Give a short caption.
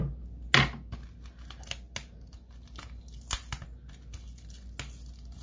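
Plastic wrapping on a Blu-ray case being picked at and torn off by hand: irregular crinkling with sharp crackles.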